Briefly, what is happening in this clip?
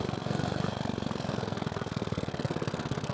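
Johnson Iron Horse 5/8 HP single-cylinder two-stroke engine running with rapid, even firing pulses.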